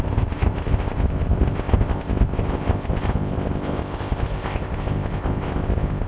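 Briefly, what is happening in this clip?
Wind buffeting the microphone of a camera on a moving motorcycle, a steady rushing noise over the bike's engine and road noise.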